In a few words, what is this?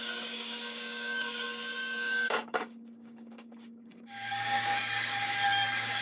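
router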